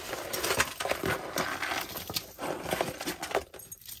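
Loose costume jewelry (metal chains, bracelets and beads) clinking and rattling as it is handled and sorted through, a dense run of many small clinks.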